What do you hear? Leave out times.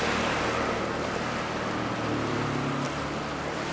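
Small waves washing against the shore and rocks of a calm bay, in gentle swells.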